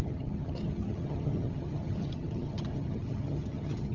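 Steady low rumble inside a car cabin, with a few faint clicks.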